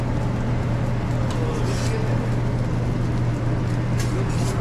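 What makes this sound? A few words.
spatula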